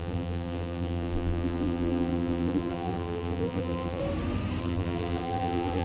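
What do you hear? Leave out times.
X'Trapolis electric suburban train pulling out: steady electric tones.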